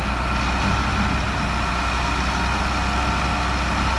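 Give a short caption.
Heavy diesel earthmoving machinery running steadily under load.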